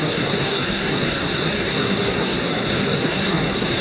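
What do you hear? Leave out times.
Stream water running under a bridge: a steady, even rush with no change, and a constant high-pitched tone above it.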